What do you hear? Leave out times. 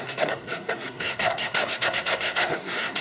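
A drawing tool scratching on paper in rapid back-and-forth strokes while colouring in an area.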